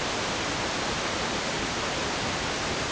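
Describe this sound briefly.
Steady, even hiss from the model rocket's onboard camera microphone, the camera lying in darkness stuck in the ground after the crash, so nothing but its own noise is picked up.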